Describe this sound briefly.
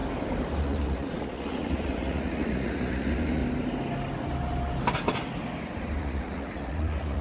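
Outdoor street ambience of passing traffic, with wind gusting on the microphone as a low rumble.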